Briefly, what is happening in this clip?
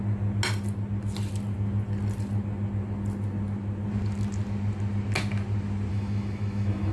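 Metal fork and spoon clinking against a plate and a bowl while mashed avocado is worked and stirred into a milky mixture: irregular sharp clicks over a steady low hum.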